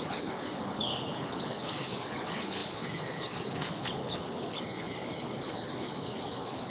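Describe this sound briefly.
Small songbirds chirping and calling, many short high notes and quick trills overlapping throughout.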